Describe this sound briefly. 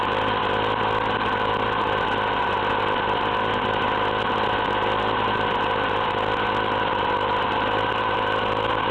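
Motostandard Super U6 motoculteur's 200 cc two-stroke engine running at a steady speed on its first start, its note even throughout.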